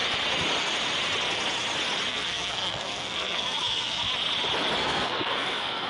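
Small waves breaking and washing up a sandy beach, a steady hiss of surf.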